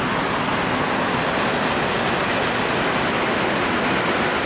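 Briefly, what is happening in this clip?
Steady rushing of river water pouring over a weir and through rapids, with no distinct events.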